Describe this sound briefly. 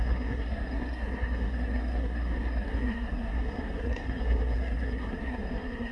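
Electric motor of an underwater scooter (diver propulsion vehicle) running at a constant speed underwater: a steady hum over a deep rush of water.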